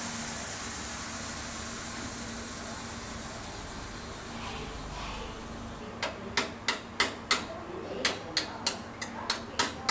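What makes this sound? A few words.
hammer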